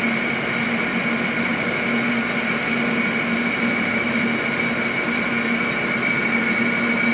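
Emco V13 metal lathe running under power feed while a boring bar cuts the bore of a steel die: a steady high whine over a lower hum.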